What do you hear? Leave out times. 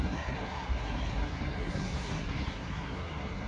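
Northern class 158 diesel multiple unit departing, its diesel engines running with a steady low drone.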